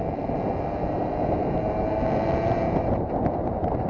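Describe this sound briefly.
Simson two-stroke moped engine running under way, mixed with heavy wind rush on the helmet microphone. The engine note climbs slowly.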